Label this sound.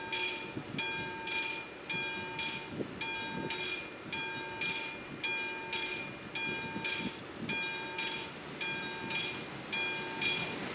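level crossing bell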